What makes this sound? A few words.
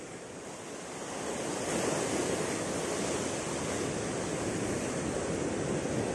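ocean waves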